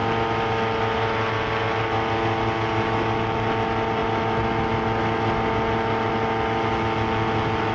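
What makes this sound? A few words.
paramotor engine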